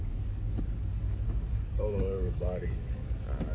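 Steady low rumble inside a car cabin, with a few faint ticks. A man's voice starts talking about two seconds in.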